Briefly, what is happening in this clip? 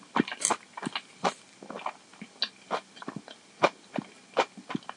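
Close-miked mouth sounds of a person eating instant miso ramen noodles.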